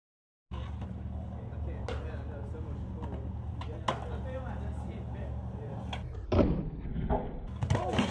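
Skateboard on asphalt: a rolling rumble under sharp clacks of the board popping and landing about 2 and 4 seconds in, then a louder jumble of knocks and thuds near the end as the rider falls on the pavement and the board clatters away.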